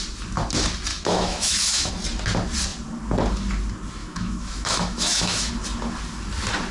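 High heels stepping on a hardwood floor: a string of irregular clicks and knocks, most of them in the first half.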